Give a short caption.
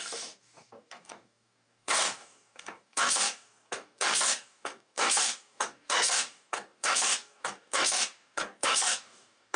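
Bostitch N75C-1 pneumatic coil nailer driving 3-inch nails into a wooden board, a quick series of sharp shots.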